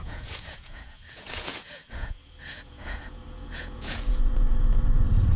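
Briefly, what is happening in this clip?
Night forest ambience with insects chirping.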